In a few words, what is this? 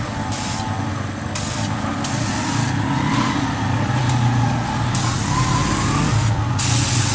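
spray gun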